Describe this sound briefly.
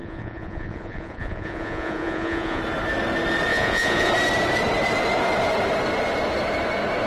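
Class 66 diesel-electric locomotive passing close by on its own, its two-stroke V12 diesel engine running under a high whine that rises slightly in pitch.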